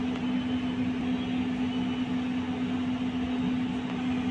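Steady machine hum: one constant low tone over an even hiss, unchanging.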